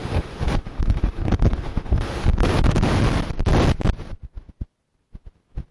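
Wind buffeting the camera microphone, loud and rushing, that cuts off about three and a half seconds in, leaving near silence broken by a few faint clicks.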